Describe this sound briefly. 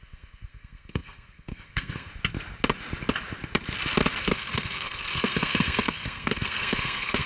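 Aerial fireworks display: rapid sharp bangs and dense crackling from bursting shells and ground-fired effects.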